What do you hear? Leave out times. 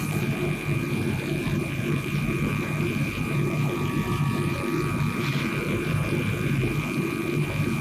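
A steady faint buzz with a few held high tones running evenly underneath.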